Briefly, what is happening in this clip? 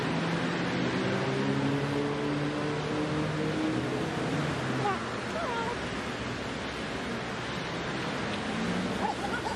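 Busy city street noise picked up while walking: a steady rush of traffic and wind on the phone microphone.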